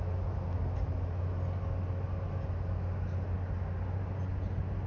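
A steady low engine hum.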